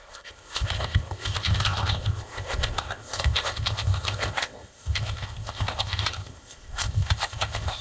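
Typing on a computer keyboard: quick runs of keystrokes with a few short pauses.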